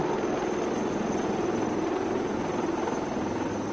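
HAL Dhruv helicopter flying past, with steady rotor and engine noise.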